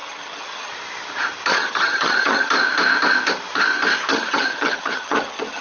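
Small metal parts clicking and scraping against each other at a lathe: a run of about a dozen sharp, irregular clicks with a faint ring, starting about one and a half seconds in and stopping near the end, as a freshly cut thread is checked by hand.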